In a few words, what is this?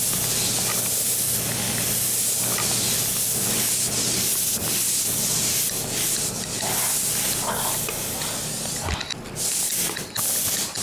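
painting knife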